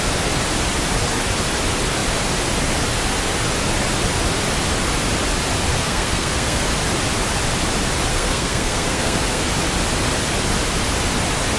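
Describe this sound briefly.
Loud, steady static hiss: an even noise spread across low and high pitches, without tones or breaks.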